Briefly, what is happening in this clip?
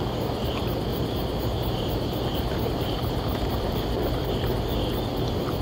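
Night insects chirping steadily.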